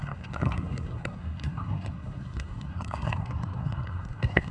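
Underwater sound of a swimming pool picked up by a submerged phone microphone: a muffled low rumble of moving water with scattered small pops and clicks, the higher sounds cut off.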